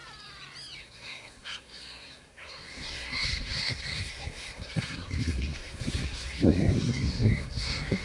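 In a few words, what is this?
gull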